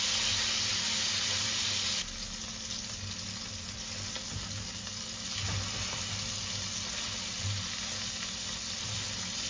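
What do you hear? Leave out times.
Slabs of white cheese frying in hot oil in a stainless steel skillet.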